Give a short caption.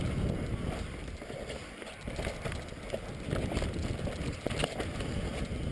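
Mountain bike riding down a dirt singletrack: wind buffeting the camera's microphone over the rumble of the tyres, with scattered sharp knocks and rattles from the bike over bumps and roots.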